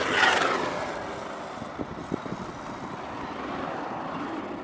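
Roller skates scraping along a pipe in a short grind, falling in pitch as it fades. About two seconds in come two sharp clicks, then a steady low noise.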